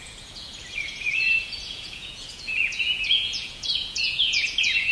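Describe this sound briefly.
Birdsong.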